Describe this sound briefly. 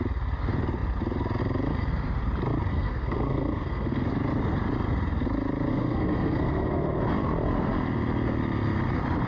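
Off-road motorcycle engine running under load, its revs rising and falling over and over.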